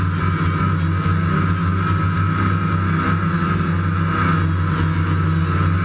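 DJI Phantom quadcopter's motors and propellers whirring steadily, heard close up from the camera mounted on the drone: a steady high whine over a low hum.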